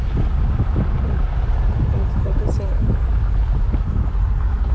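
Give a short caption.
Heavy wind buffeting on the microphone over the steady road rumble of a Jeep Wrangler driving along a gravel road.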